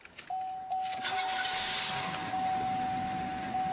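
Jangling clicks in the first second, then a single steady high tone held over a low rumbling noise.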